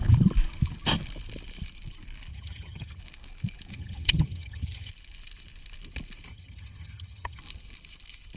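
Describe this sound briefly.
Underwater sound heard through a diver's camera: water gurgling and sloshing with low rumbling swells. Scattered sharp clicks and knocks come through.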